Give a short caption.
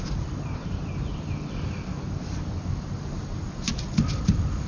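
Rural outdoor ambience: insects chirring steadily.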